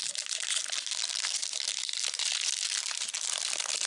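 Foil wrapper of a Panini Prizm basketball card pack crinkling close to the microphone as gloved hands handle and open it: a dense, continuous run of crackles.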